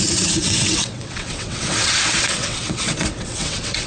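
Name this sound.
knife scraping chalk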